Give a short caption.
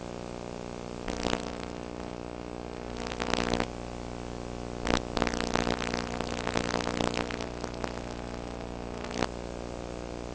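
A loud, steady buzzing hum made of many even tones.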